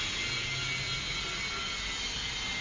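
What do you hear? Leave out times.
Road traffic.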